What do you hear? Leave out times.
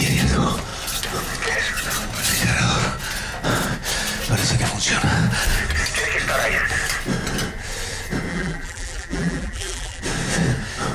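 Heavy breathing and muffled, indistinct voices, with frequent knocks, scrapes and thumps of gear and camera handling as a helmet-camera wearer moves through a cramped space.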